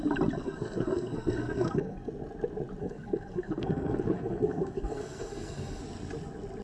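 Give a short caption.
Underwater sound picked up by a scuba diver's camera.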